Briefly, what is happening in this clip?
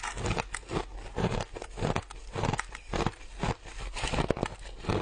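Shaved ice being bitten and chewed close to a clip-on microphone.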